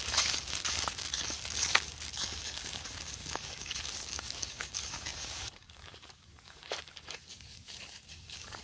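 Crunching and rustling of dry leaves and brush underfoot, many small crackles close together, dropping suddenly to a quieter, sparser crackle about five and a half seconds in.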